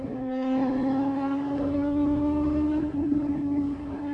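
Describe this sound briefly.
Sport motorcycle's engine under hard acceleration at high revs.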